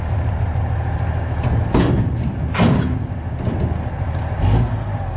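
Semi truck's diesel engine idling with a steady low rumble, with two sharp metallic clunks about two and three seconds in and a softer one near the end.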